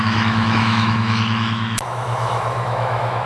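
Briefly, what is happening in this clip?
Two Boeing MH-47G Chinook tandem-rotor helicopters flying overhead on approach: a steady low hum chopped by the fast beat of their rotor blades.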